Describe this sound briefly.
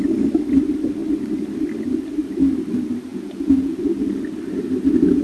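Scuba diving heard underwater through a camera housing: a steady low rushing.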